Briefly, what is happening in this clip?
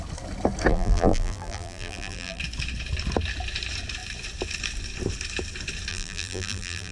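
Underwater sound through a camera housing as a spearfisherman dives and swims: water rushing past in a steady low rumble, with many scattered clicks and crackles.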